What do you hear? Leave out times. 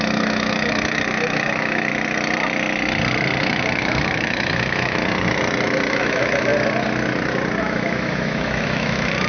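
A longtail boat's engine running steadily, an unbroken drone with a wavering higher whine.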